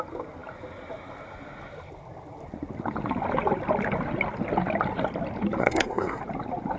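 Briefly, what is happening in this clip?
Scuba regulator exhaust bubbles gurgling past the lens as the diver breathes out underwater.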